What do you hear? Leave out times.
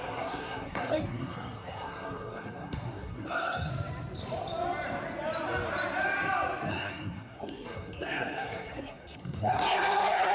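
Volleyball being played in a gymnasium hall: the ball is struck again and again while players call and shout to each other.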